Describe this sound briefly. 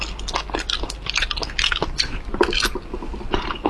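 Close-miked chewing of sea snail meat: a dense, irregular run of small sharp clicks from the mouth.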